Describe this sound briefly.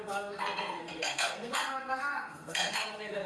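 Steel dishes and pans clinking and clattering as a large metal plate is washed at a sink, with several sharp clanks.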